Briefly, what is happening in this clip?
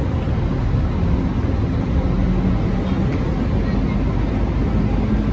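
Steady low drone of idling bus engines in a bus station boarding area.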